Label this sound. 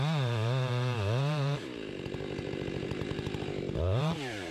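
chainsaw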